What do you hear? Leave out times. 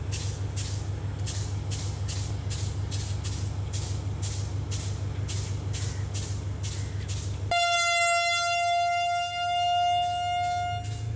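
Class S13 diesel-electric power car running with a steady low engine hum.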